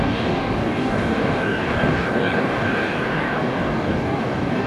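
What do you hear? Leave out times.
Airbus A320neo jet engines at takeoff power, a steady roar with a high whine that slowly falls in pitch as the airliner accelerates down the runway and climbs away.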